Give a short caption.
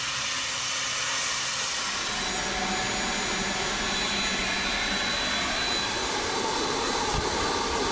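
Deerma DX1000 corded stick vacuum cleaner switching on.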